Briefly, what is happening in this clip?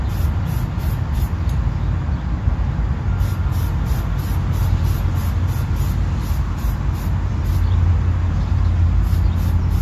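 Aerosol spray paint can hissing in short repeated spurts, stopping briefly a few times between passes, over a low rumble.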